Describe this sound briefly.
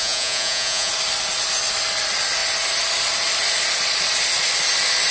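Sound-equipped HO scale model diesel locomotive with a coal train of hopper cars running past.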